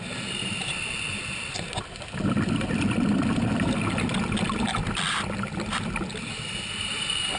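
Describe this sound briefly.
Scuba regulator breathing heard underwater: a hissing inhale through the regulator alternating with a low rumble of exhaled bubbles, in a slow cycle of about four breaths.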